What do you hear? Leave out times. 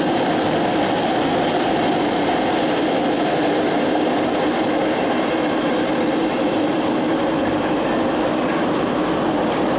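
MTR M-Train electric multiple unit pulling away and running through a tunnel.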